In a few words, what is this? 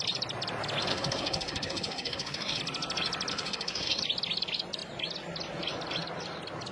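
prinia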